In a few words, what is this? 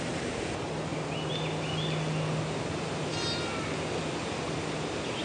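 bird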